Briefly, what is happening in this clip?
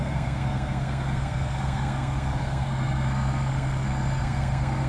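Big diesel tractor engines running hard under heavy load.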